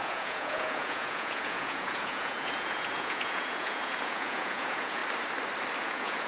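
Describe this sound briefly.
Steady, sustained applause from a large crowd filling a big chamber, many people clapping at once.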